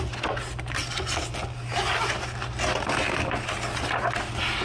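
Pages of a picture book being flipped by hand: paper rustling with many small crisp flicks.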